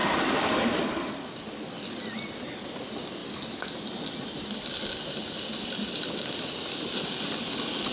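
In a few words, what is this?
model steam locomotive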